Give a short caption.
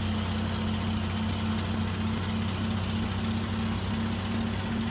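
A 1957 Mack B85 fire truck's dual-ignition six-cylinder engine running steadily under way.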